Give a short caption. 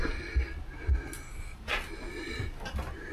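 Footsteps on bare wooden floorboards.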